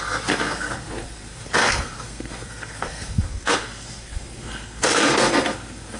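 A ladder knocking and clattering as it is handled: sharp single knocks about one and a half and three and a half seconds in, then a louder rattling clatter about five seconds in as the ladder drops onto the ground.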